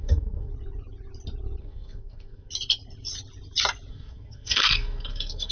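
Stiff printed card packaging handled and flipped over by hand: soft handling noise, then a run of short, crisp rustles and crackles from about three seconds in, the loudest just before five seconds.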